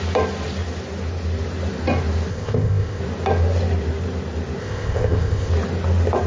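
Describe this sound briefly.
Wooden spatula scraping and knocking against a metal pan as chicken, peas and green onions are stirred in hot oil, with a steady sizzle of frying underneath.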